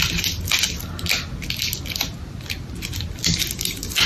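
Tinfoil crinkling faintly in scattered soft crackles as it is squeezed lightly by hand into a small shape.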